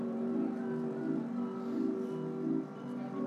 Randers C, Randers, Danmark - Marketday
From a weekly market day in the center of Randers. People is buying Honey, flowers and vegestables and cheese.